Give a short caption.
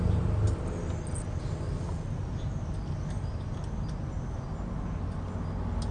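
Scattered light clicks and ticks of small metal fasteners being handled by hand while fitting a motorcycle radiator guard, over a steady low hum.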